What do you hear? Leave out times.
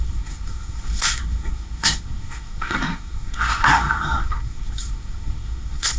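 Telescopic selfie monopod being handled and extended: scraping rustles of the tube sections sliding, and several sharp clicks as the sections and fittings knock and lock.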